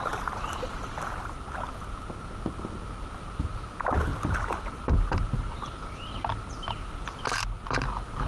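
A hooked bass splashes at the surface and knocks against a plastic kayak as it is fought and brought alongside. A few sharp splashes and knocks come from about halfway through, and the loudest comes about seven seconds in, as the fish is reached for at the side of the hull.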